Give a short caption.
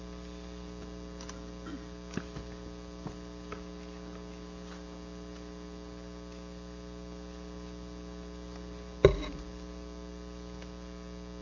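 Steady electrical mains hum on the meeting room's sound system.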